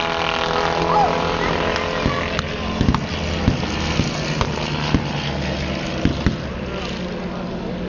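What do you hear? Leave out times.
A propeller-driven aircraft's piston engine drones overhead.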